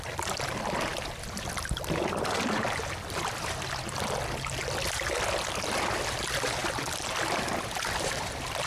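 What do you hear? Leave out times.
Running water splashing and gurgling.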